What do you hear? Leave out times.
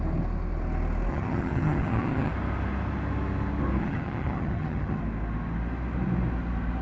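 Massey Ferguson 385 tractor's four-cylinder diesel engine working its front loader through mud, running continuously with its pitch and load changing.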